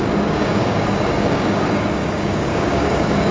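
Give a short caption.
Miyakoshi MTP-series wide-format textile inkjet printer running.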